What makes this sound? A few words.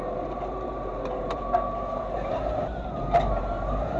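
tractor engine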